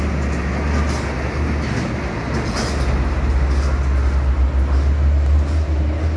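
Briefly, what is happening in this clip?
Heavy diesel truck driving past close by.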